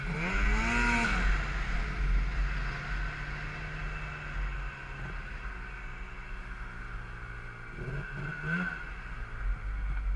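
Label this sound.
snowmobile engine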